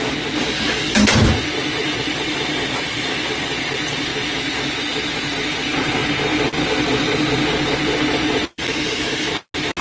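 A single dull thump about half a second in, over a faint steady room hum; the audio cuts out briefly twice near the end.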